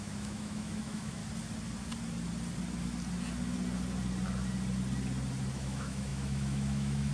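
Low, steady motor hum with a slowly drifting pitch, typical of an engine running at a distance, growing slightly louder through the middle.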